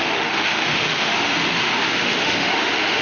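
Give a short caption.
Truck-mounted drum wood chipper running at full speed.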